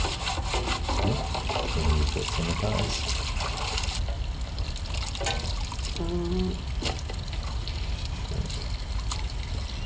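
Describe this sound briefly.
Water splashing and pouring as crabs are washed in a basin.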